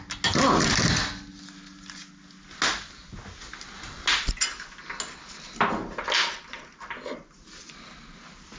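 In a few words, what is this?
impact wrench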